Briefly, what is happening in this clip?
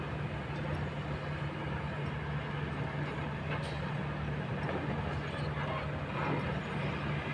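Diesel engines of Kobelco hydraulic excavators running steadily with a low hum, with scattered knocks and clanks as the steel buckets work and drop stone.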